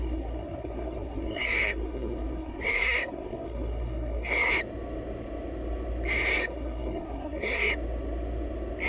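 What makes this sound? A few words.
owl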